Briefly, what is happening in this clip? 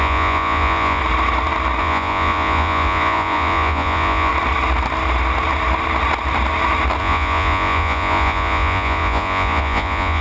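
A tunnel-hull racing jet boat's engine running steadily at high power, heard from the open cockpit over a constant rush of wind and water.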